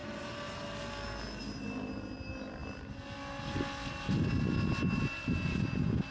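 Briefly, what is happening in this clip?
Diabolo 700 radio-controlled helicopter flying overhead, its motor and rotor whine slowly rising and falling in pitch as it manoeuvres.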